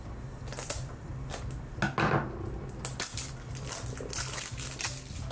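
Clear plastic shrink-wrap on a plastic toy capsule crinkling in a run of short crackles as it is cut with scissors and peeled off by hand.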